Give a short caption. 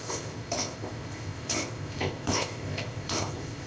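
Spatula scraping and knocking against a metal kadai as chopped tomatoes and small onions are stirred and sautéed, in about eight irregular strokes.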